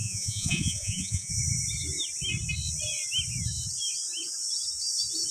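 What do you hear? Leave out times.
Small birds chirping and twittering around the nest tree, over a steady high hiss.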